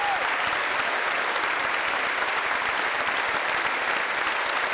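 A large theatre audience applauding, loud and steady, with a brief falling whoop right at the start.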